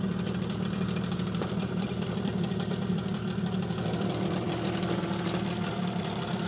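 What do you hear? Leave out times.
1981 Yamaha 15C 15 hp two-cylinder two-stroke outboard motor running steadily on a test run in a bin.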